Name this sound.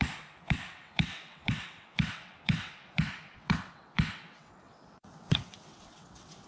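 stake hammering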